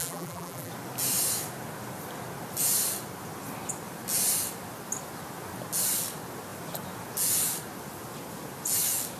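Fly line swishing through the air during repeated false casts: seven short high whooshes, one about every second and a half, back cast and forward cast in turn.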